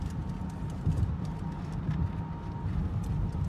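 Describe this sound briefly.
Road and engine noise inside a car's cabin at highway speed: a steady low rumble.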